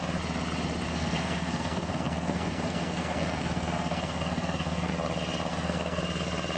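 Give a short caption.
Navy Seahawk helicopter hovering low over the sea, rotors and turbines running steadily.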